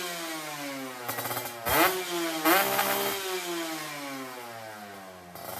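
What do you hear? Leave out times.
Kawasaki Ninja RR motorcycle with a YY Pang aftermarket exhaust, revved again and again on the stand by hand.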